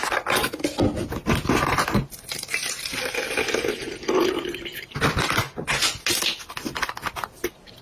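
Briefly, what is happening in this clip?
A string of close-up handling sounds: soft tissue rustling and tearing, and plastic clicks and taps, coming in short bursts with brief silences between.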